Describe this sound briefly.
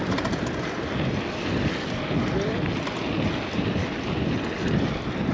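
Steady, rumbling wind rush buffeting the microphone of a bicycle rider moving fast, rising and falling without a break.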